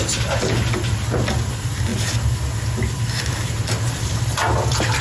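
Water running out of the water heater's drain through the brass ball valve and hose, with a few short knocks of the fittings being handled, the loudest near the end, over a steady low hum.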